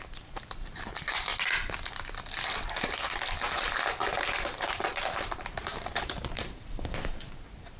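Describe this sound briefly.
Foil trading-card pack wrapper crinkling and tearing as it is ripped open and peeled back from the stack of hockey cards.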